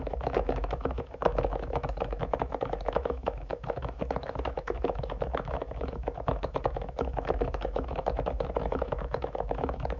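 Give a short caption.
Fast, continuous typing on an FL-Esports OG-series retro mechanical keyboard with a plastic case: a dense stream of key clacks.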